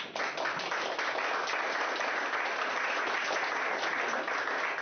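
Audience applauding: dense clapping from many hands that starts just after the opening and holds steady.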